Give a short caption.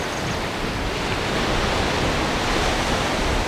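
Sea surf breaking and washing over a shallow sandy beach: an even rushing wash that slowly swells and eases.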